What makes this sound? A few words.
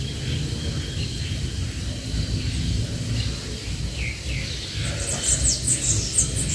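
bird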